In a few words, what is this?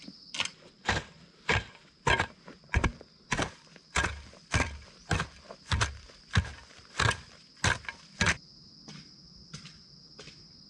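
hoe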